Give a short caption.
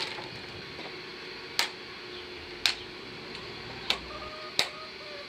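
Sharp clicks and knocks from black uPVC guttering being fitted by hand at the eaves.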